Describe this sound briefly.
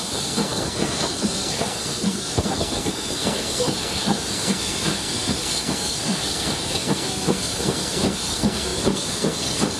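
BR Standard Class 4 2-6-4T tank locomotive 80080 working under steam, heard close up from its side: a steady hiss of steam.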